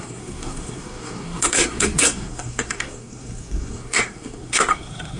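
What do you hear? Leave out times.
Scattered sharp clicks and light metallic clinks of hand tools and small parts being handled while a moped's headlight shell is fitted and wired.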